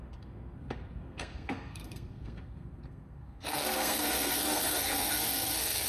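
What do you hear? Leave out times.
Light metallic clinks of tools working under a car during an oil change.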